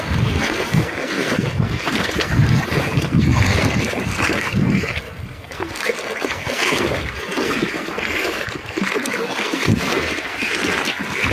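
Wind buffeting the microphone in irregular low gusts over a steady rush of flowing floodwater.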